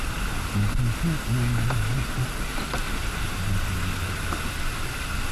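Kayak paddling: paddle strokes in the water, with three sharp knocks about a second apart, under a faint, low, intermittent hum.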